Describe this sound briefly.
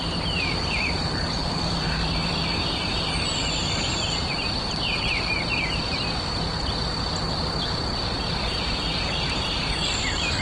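Insects making a steady, high-pitched drone.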